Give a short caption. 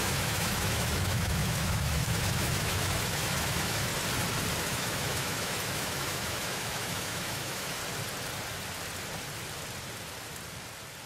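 Rain falling steadily in a night thunderstorm.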